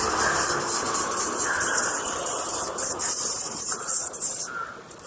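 Felt-tip sketch pen scribbling back and forth on paper, a quick run of scratchy strokes that stops about four and a half seconds in. The scribbling wears leftover yellow ink out of a freshly refilled nib.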